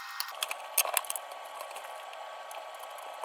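Scattered small clicks and crackles of masking tape and a painted 3D-printed plastic piece being handled, over a steady hiss, with a louder cluster of clicks near the end.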